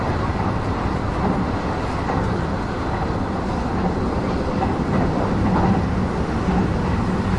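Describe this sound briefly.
Interior of a Nishitetsu Tenjin-Ōmuta Line limited express train running along the line: a steady rumble of wheels and running gear with a low hum and a few faint clicks.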